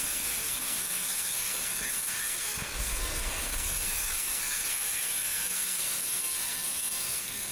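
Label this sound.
angle grinder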